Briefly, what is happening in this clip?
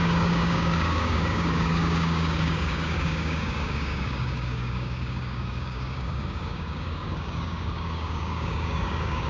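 Kubota tractor's diesel engine running steadily under load as it works through deep paddy mud.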